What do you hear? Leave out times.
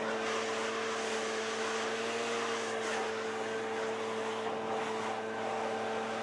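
Backpack leaf blower running at a steady, constant pitch, blasting loose charcoal off a torch-burned wood carving.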